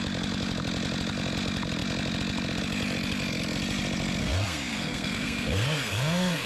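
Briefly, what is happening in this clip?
Stihl MS 462 two-stroke chainsaw running at high revs while cutting through a tree trunk. The engine note swoops up and down in several quick runs.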